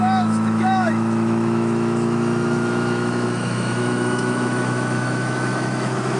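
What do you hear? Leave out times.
Classic Mini's A-series four-cylinder engine heard loud from inside the small cabin while driving.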